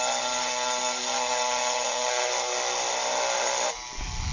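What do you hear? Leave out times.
Rotary engraving tool with a round-tip diamond burr, running at about 3,500 RPM and grinding lines into mirror glass. It gives a steady whine, with a grinding hiss that grows louder in two stretches while the burr is pressed to the glass.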